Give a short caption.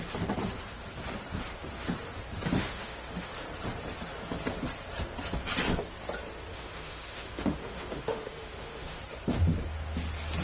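Corrugated cardboard packaging being handled: irregular scraping, rustling and knocking as the box's cardboard inserts are pulled apart and the electric fan's plastic motor housing is lifted out.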